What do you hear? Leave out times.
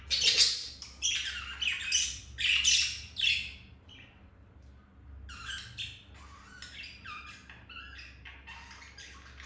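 Budgerigars squawking and chattering in two runs of quick calls.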